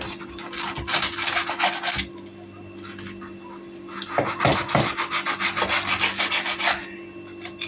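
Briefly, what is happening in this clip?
Kitchen knife sawing through crisp baked lavash rolls on a baking tray: crunchy scraping in a series of bursts with pauses between them.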